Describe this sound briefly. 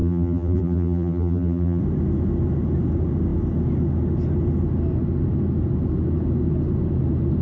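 Boeing 737-800 in flight, heard from inside the passenger cabin: the steady drone of its CFM56-7B turbofans and the rushing air, even and unchanging.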